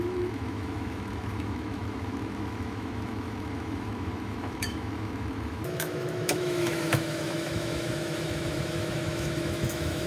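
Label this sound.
air fryer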